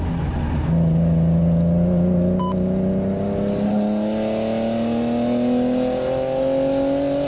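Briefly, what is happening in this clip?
BMW E36 M3's straight-six engine under hard track driving, heard from inside the cabin.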